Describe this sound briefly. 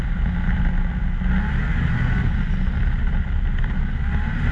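2014 Ski-Doo MXZ 600 snowmobile running at a steady cruise, its engine and track noise holding with little change.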